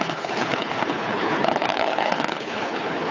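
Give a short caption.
Fireworks going off in rapid succession: a dense, unbroken crackle of many overlapping bangs.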